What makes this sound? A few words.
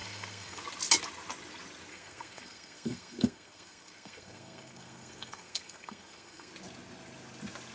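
sink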